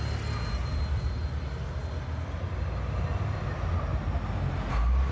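Street traffic passing on a busy road: a steady low rumble of engines and tyres, with a faint thin whine in the first second or so and a brief louder low thump about five seconds in.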